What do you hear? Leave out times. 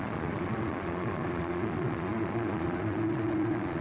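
Inside an MTR M-train electric metro car running between stations: steady wheel and running rumble with a steady motor whine.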